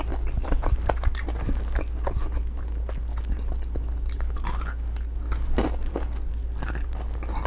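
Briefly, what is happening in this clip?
A person biting and chewing crunchy fried chicken wings, with quick, irregular crunches and wet chewing clicks throughout.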